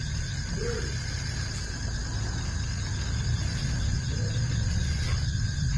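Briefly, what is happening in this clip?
Crickets chirping in a steady night-time chorus.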